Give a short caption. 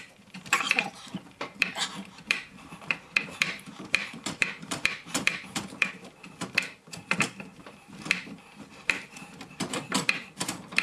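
Metal plumbing parts clinking and scraping as hands clean and fit water pipe and fittings.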